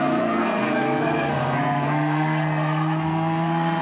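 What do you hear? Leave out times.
Dodge Charger doing donuts: loud engine held at high revs, its pitch rising and falling as the throttle is worked, over a steady tire squeal from the spinning rear tires.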